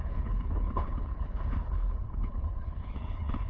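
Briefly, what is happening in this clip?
Wind rushing over the microphone with the roar of a Bolliger & Mabillard floorless steel roller coaster train running along its track at speed.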